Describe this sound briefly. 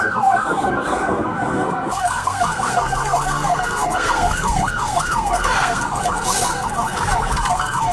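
Police car siren on a rapid yelp.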